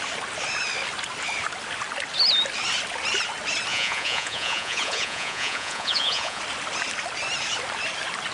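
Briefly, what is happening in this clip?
Running water with many wild birds calling over it.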